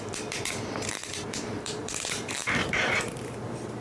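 Hand crimping tool clicking and crunching as it is squeezed on wire terminals: a quick, uneven run of sharp clicks for about three seconds, ending in a short scrape, then only light handling.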